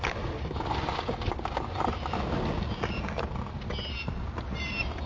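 Handling noise from a handheld camera moved around inside a pickup cab: irregular clicks and knocks over a low rumble, with a few short high chirps in the second half.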